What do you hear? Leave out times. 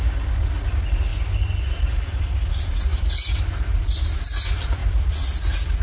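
Scissors cutting through fabric fused to interfacing.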